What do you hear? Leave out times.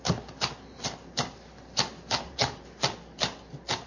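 Chef's knife chopping peeled garlic cloves on a wooden cutting board. It starts with a few scattered knocks.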